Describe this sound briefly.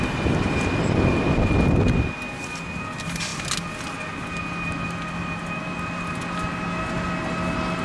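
Ride in an open motor rickshaw: a rough rumble of wind buffeting and road noise, with a thin steady high whine throughout.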